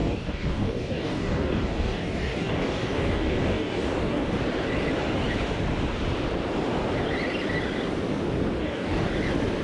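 Ocean swell washing and breaking over the rock ledges below, with wind buffeting the microphone: a steady, loud wash of noise.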